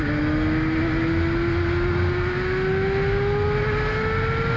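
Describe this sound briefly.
2012 Kawasaki ZX-6R's inline-four engine running through an M4 Tech 1 exhaust, heard from the rider's seat on the move.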